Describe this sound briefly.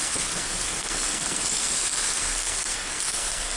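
Wild boar kebabs on metal skewers sizzling over hot charcoal, a steady crackling hiss of fat and juices dripping onto the coals. A few sharp metallic clicks come as the skewers are turned.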